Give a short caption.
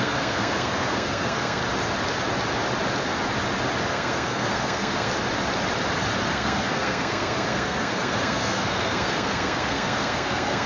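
Heavy rain pouring down steadily in an even, unbroken hiss.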